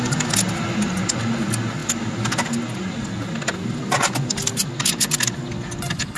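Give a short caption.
Metal hand tools clinking and clicking against engine cylinder heads and valve gear during assembly. The clicks are sharp and irregular.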